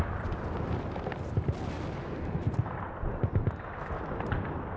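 Battlefield gunfire from a film soundtrack: irregular rifle and machine-gun shots over a continuous low rumble of shelling, with a sharp crack at the start.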